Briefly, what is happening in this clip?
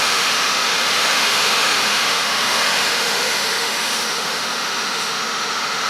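Diesel engines of a chained-up tractor and the lorry it is towing, running steadily as they try to get the stuck lorry up a snowy hill. The engine note shifts pitch a couple of times.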